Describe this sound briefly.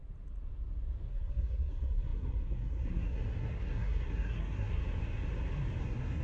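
Electric passenger trains on an overhead-wired main line.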